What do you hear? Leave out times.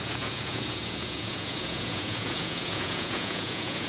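CNC oxy-fuel cutting torch hissing steadily as its oxygen jet cuts through thick steel plate, over a low machine hum.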